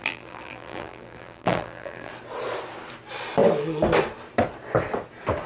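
Scattered knocks and thumps from play on a hardwood floor in a small, echoing room: one sharp knock about two seconds in, then a quick run of them in the last two seconds.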